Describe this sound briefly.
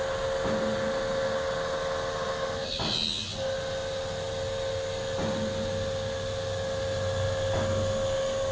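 Spindle of a five-axis CNC machining centre's HS 655 head running with a steady whine, with cutting noise, while the cutter trims a carbon fibre part.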